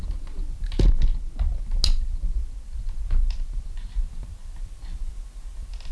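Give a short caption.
Handling noise on a handheld camera's microphone: a low rumble with scattered clicks and taps as the camera is fiddled with and moved.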